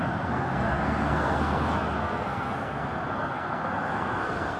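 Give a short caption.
Street traffic: cars and a pickup truck driving past close by, a steady wash of engine and tyre noise that swells as vehicles pass.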